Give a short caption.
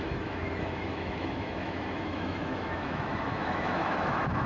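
Diesel-electric Class 67 locomotive hauling a Class 385 electric multiple unit past at a distance: a steady rumble with a thin, steady high whine.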